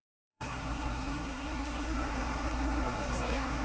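Steady car cabin noise heard from inside a slowly moving car: the engine running with a low hum and a single steady tone over it, setting in abruptly about half a second in.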